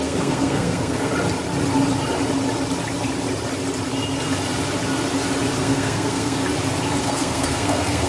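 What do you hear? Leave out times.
Palm-fruit rice-flour dumplings deep-frying in hot oil in a steel wok, a steady sizzle and bubbling.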